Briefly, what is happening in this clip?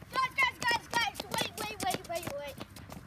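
Children shouting and laughing as they run.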